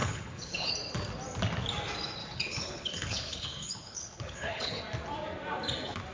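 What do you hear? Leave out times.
Basketball game on a hardwood gym floor: the ball being dribbled and bounced, short high sneaker squeaks, and players and spectators calling out indistinctly, all echoing in the hall.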